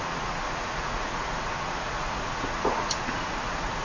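Steady hiss of room tone and microphone noise, with one faint short sound about three seconds in.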